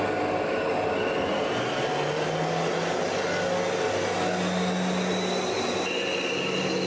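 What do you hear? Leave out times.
Sound-art installation soundscape played over speakers.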